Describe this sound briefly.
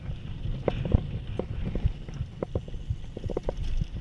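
Mountain bike descending a dirt flow trail: a steady rumble of tyres on the trail surface, broken by frequent irregular rattles and knocks from the bike over bumps.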